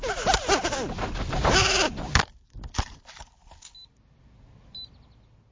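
Racing miniquad's brushless motors and propellers running, their pitch rising and falling quickly with the throttle. Two hard knocks come about two and a half and three seconds in as the quad crashes down. The motor sound then stops, leaving only faint short high beeps about once a second.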